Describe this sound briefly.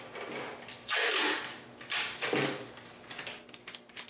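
Masking tape being pulled off the roll in short rasping rips and pressed down along the edge of masking paper, with paper crinkling and a few sharper knocks between pulls.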